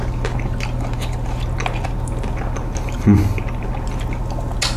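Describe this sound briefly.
Close-miked eating of ice cream cake: wet chewing and soft mouth clicks.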